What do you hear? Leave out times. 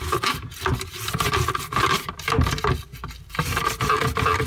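Small stiff brush scrubbing the holes of a Dyson DC41's plastic cyclone part, in quick back-and-forth rasping strokes of bristles on plastic, to clean dust out of them.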